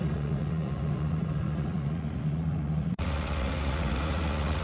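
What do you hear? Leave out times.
John Deere tractor running under load, driving an Amazone GHD 1800 Smart Cut flail mower-collector as it cuts and picks up grass; a steady mechanical running.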